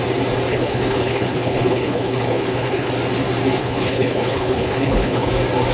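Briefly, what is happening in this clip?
A steady mechanical hum at an even level.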